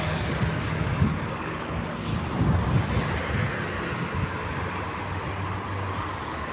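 Wind buffeting the microphone in low gusts, with a high, steady insect trill that comes in about two seconds in and fades out near the end.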